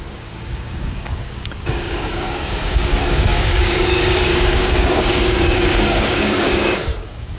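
Pressure washer running: a steady motor-and-pump hum with the hiss of the water jet. It starts suddenly about one and a half seconds in and cuts off about a second before the end.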